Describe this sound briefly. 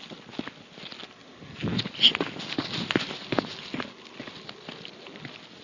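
Fireworks going off: scattered pops and crackles throughout.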